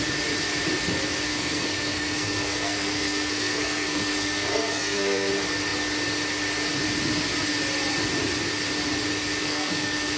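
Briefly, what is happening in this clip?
Disinfectant vapour booth's misting machine running continuously: a steady blowing hiss with a low hum and a higher whine held throughout.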